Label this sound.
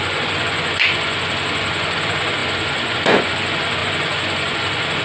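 hand clap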